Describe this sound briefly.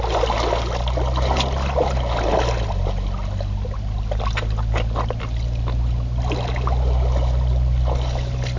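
Skate shoes wading and shuffling in a shallow creek: water sloshing and splashing around the feet over the stream's steady trickle.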